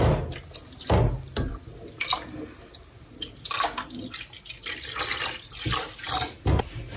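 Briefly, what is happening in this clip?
Milk and cornstarch poured in a thin stream into a stainless steel saucepan of broth, splashing and dripping, while a wooden spoon stirs and knocks irregularly against the pan.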